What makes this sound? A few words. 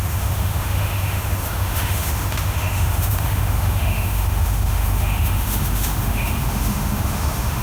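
bird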